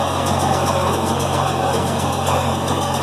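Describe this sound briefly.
John Deere 4020 tractor engine running steadily under load while pulling a working John Deere 337 square baler, with a constant mechanical clatter over the engine note.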